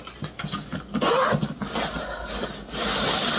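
Leather tote bag being handled: scratchy rubbing and rustling in two main spells, about a second in and again near the end.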